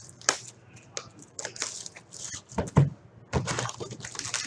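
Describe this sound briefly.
Shrink wrap on a sealed card box being slit with a box cutter and torn off, crinkling, in short bursts of tearing with sharp clicks and scrapes of handling. A faint steady hum runs underneath.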